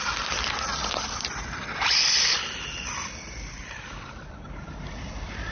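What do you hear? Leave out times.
Electric motor and drivetrain of a WLtoys A959-B RC car whining as it is driven, the pitch sliding up and down with the throttle.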